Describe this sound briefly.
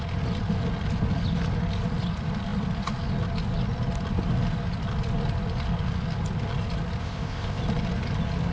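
Wind rumbling over the microphone of a camera on a moving road bike, a steady low buffeting with a faint steady hum above it.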